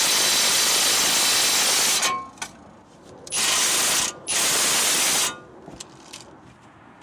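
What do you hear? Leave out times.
Cordless power tool running in the bolts of a car's front brake caliper bracket, in several bursts.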